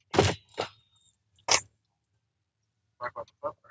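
Handling noise from a camera inside a car: three sharp knocks in the first two seconds, then a quick run of short soft clicks near the end.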